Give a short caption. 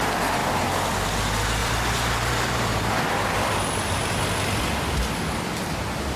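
A motor vehicle driving past.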